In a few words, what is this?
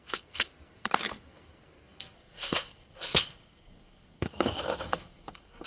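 mallet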